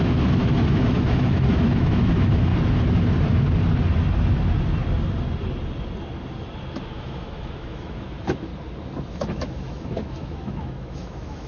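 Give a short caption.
Car cabin noise while driving on a snowy road.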